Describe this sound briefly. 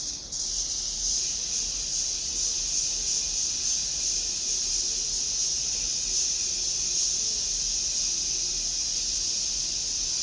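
Compressed-air paint spray gun with a paint cup hissing as it sprays paint: two short blasts.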